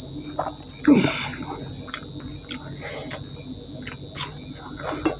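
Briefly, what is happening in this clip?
Close-up eating sounds of a person eating dhido and chicken curry by hand: chewing, lip smacks and small wet clicks.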